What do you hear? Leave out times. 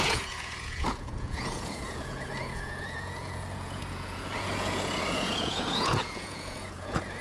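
Electric RC cars running, their motor whine rising and falling as they accelerate and slow.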